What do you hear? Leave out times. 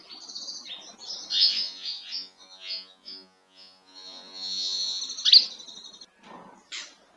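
A bird chirping in short high calls, some falling in pitch.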